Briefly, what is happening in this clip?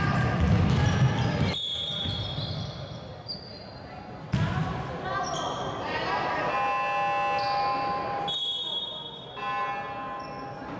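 Indoor basketball game in a large hall: players' and coaches' voices calling out over a basketball bouncing on the hardwood court, with the hall echoing.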